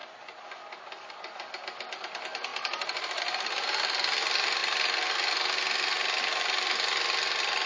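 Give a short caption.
GoVideo DVR4000 DVD-VCR's tape transport fast-forwarding a VHS cassette: rapid clicking that speeds up as the reels spin up.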